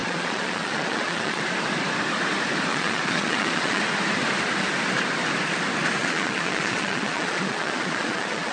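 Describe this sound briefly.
Running water.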